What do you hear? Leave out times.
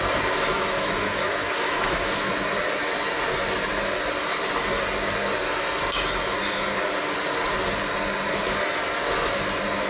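Electric hand mixer running steadily, its beaters working a thick mixture in a stainless steel bowl. A handful of sharp clinks, the beaters striking the steel bowl, stand out above the motor.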